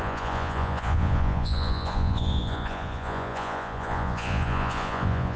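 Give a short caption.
Table tennis rally: the ball clicking rapidly back and forth off the paddles and the table, stroke after stroke.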